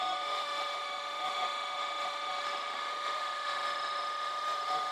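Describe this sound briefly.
Homebuilt CNC router running a V-bit rastering cut in wood: a steady motor whine with shrill tones whose pitch steps down and back up a few times as the machine's moves change.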